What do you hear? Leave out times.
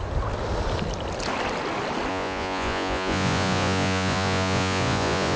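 Rushing river water, likely rapids, as a steady hiss of water noise that changes character abruptly several times.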